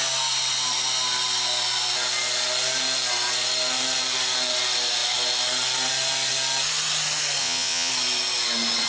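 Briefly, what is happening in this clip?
Electric angle grinder with an abrasive disc grinding rust off a steel plate. The motor runs steadily under load over a harsh grinding hiss, and its pitch sags briefly a few times as the disc is pressed harder into the metal.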